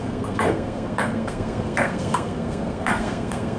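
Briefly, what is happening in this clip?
Celluloid table-tennis ball in a steady rally.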